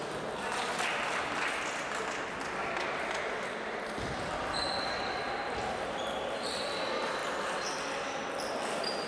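Table tennis balls clicking and pinging off bats and tables in a reverberant hall with several games in play, over a steady background murmur of voices.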